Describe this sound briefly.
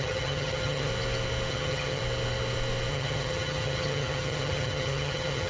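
Steady electrical hum with hiss and several constant faint tones. There are no distinct events.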